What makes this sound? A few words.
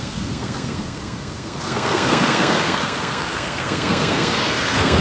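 wind and waves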